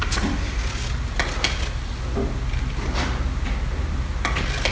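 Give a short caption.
Scattered light clicks and knocks at irregular intervals over a low steady hum.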